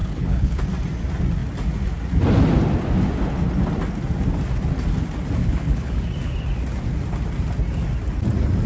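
Storm rain and wind beating on a boat's clear vinyl and canvas flybridge enclosure, over a steady low rumble. A louder rushing surge comes about two and a half seconds in.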